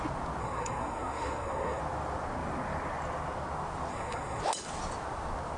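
A golf driver striking a teed ball: one sharp, loud crack near the end, over a faint steady outdoor background.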